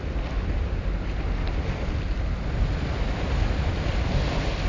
Barcelona: Beach in november
beach, november, waves, barcelona, people, talking